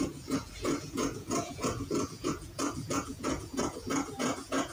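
Fabric scissors snipping through cloth in a steady rhythm, about three faint snips a second.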